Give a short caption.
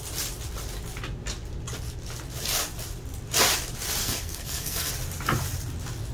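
Kittens scampering and scrabbling at play: light patter and scratching of paws and claws.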